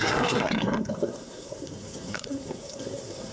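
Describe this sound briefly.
Underwater scuba breathing heard from the diver's camera.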